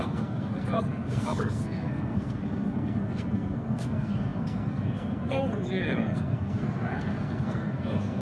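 Steady low rumble of workshop background noise, with indistinct voices from people standing around and a few light metallic clinks as tools and parts are handled.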